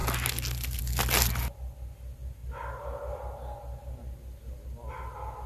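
Crinkling and crunching of dry leaves and grass as a phone is handled and set down on the ground, ending about one and a half seconds in. After that only a low background with two faint, brief pitched sounds in the distance.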